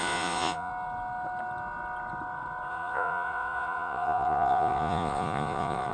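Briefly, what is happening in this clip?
Underwater ambience on a scuba dive, recorded through a GoPro housing. A steady, whining hum of several pitched tones runs throughout, typical of a boat's engine and propeller carried through the water.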